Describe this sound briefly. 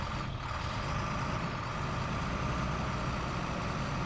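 Diesel mini excavator working hard in a track-pulling test.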